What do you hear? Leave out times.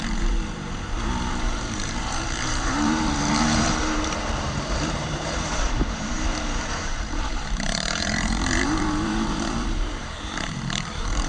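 2018 KTM 250 SX-F motocross bike's single-cylinder four-stroke engine revving up and down repeatedly as it is ridden hard round a dirt track, heard from the rider's helmet camera, with a constant low rumble underneath.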